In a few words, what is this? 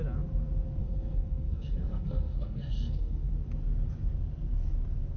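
car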